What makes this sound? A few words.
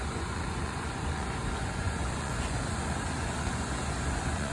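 car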